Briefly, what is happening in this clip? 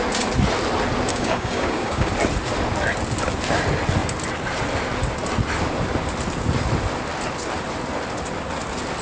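Manual wheelchair rolling over a paved platform, with small clicks and rattles throughout.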